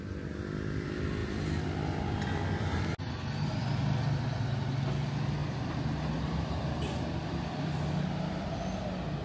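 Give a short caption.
Motor vehicles passing close by on a busy city street, their engines rising and falling in pitch.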